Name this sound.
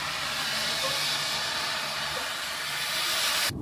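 hiss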